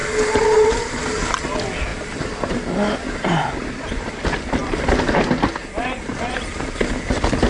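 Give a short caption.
Mountain bike descending rough dirt singletrack: tyres rolling over dirt and roots with constant rattling and knocking from the bike.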